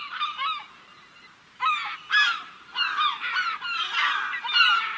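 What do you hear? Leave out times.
A flock of birds calling continuously, many short, overlapping pitched calls.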